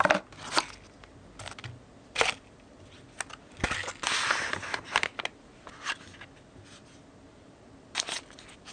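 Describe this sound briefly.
Kitchen handling sounds: scattered clicks and knocks of dishes or utensils being set down and handled.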